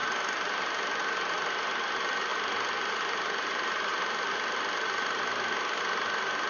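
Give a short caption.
Old film projector running steadily.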